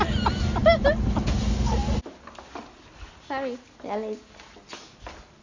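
Bus engine's steady low drone heard from inside the bus, with voices over it; it cuts off abruptly a little over one and a half seconds in. After that, a quiet room with a few short bits of a voice.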